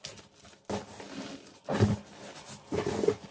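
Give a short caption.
Blocks of gym chalk squeezed and crumbled in bare hands.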